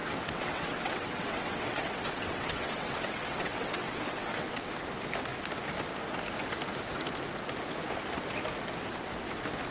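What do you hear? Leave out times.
Crumpled brown packing paper crackling and rustling, set in motion by 43 prepared DC motors. The sound is a dense, steady rain-like crackle, with many small sharp crackles scattered throughout.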